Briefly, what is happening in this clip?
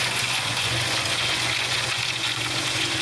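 Dilapidated belt-driven concrete mixer running: the steady rattle and hiss of concrete and gravel tumbling in the turning drum, over the low hum of the drive.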